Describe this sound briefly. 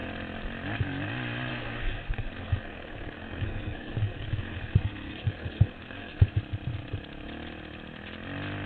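Trail motorcycle engine running and revving up and down as it is ridden, with frequent low thumps and knocks along the way.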